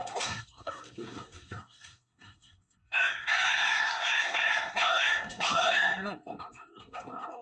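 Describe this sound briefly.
Roosters from a pelung–bangkok–ketawa cross flock crowing.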